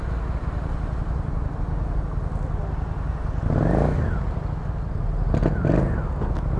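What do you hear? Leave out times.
Motorcycle engine running under a steady low rumble, revving up briefly several times as the bike moves off and rolls through slow traffic.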